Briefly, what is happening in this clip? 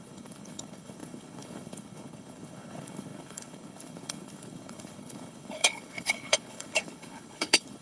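Campfire burning under a hanging pot, a steady low rushing with scattered small crackles.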